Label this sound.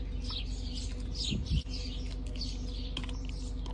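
bird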